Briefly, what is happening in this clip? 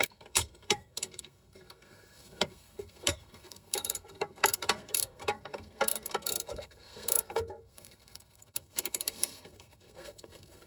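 Socket ratchet wrench clicking in quick runs with short pauses, as it tightens nuts onto carriage bolts in a sheet-metal bracket.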